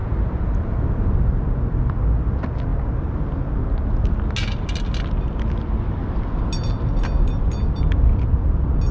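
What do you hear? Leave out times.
Steady low rumble of road traffic.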